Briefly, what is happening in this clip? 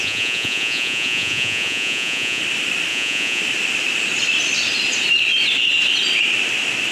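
Forest ambience: small birds chirping and calling now and then over a steady high-pitched hiss that runs throughout.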